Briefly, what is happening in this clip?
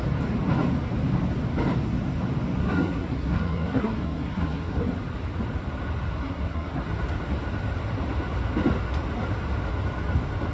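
A 205-series electric train running along the track, heard from inside its driving cab: a steady low rumble of wheels on rail, with irregular clicks and knocks from the wheels passing over the track.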